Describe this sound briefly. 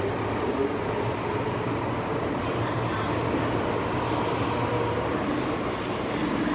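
MTR M-Train electric multiple unit pulling out of a station and running past the platform as it picks up speed: a steady rumble of the cars with a whine that slowly rises in pitch.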